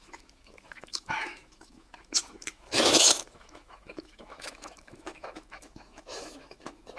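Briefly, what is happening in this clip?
Close-miked eating of noodles by two people: steady chewing and small mouth clicks, broken by several loud slurps of noodles.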